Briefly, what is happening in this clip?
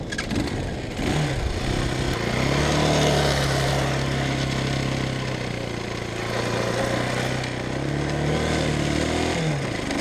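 Ronco X-Terra 250cc trail motorcycle engine started and ridden off, running under throttle with its pitch rising and falling.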